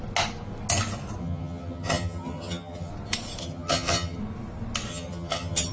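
A spoon clinking and tapping against a nonstick pan as desi ghee is knocked off it into the pan: about eight sharp clinks, loudest near the middle and near the end.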